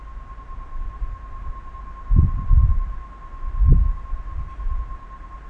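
A steady thin electrical whine with a few dull low thumps: a cluster about two seconds in and a single one about three and a half seconds in.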